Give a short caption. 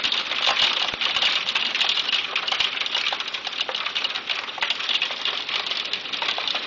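Hail and heavy rain pelting down.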